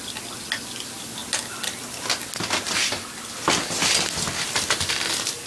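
Several ferrets eating dry cat food from a bowl: scattered sharp crunches and clicks of kibble being chewed and knocked about in the bowl, busiest around three and a half seconds in.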